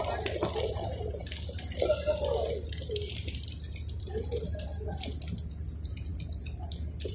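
Thermite charge burning in a rail-welding crucible: a faint, steady hiss with scattered crackles and ticks, louder at first and easing off.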